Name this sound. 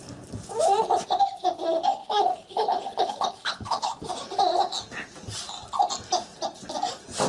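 baby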